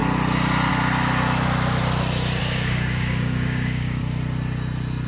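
Portable generator's small engine running steadily at a constant speed, giving an unchanging drone. A hiss rides over it in the first half and fades about halfway through.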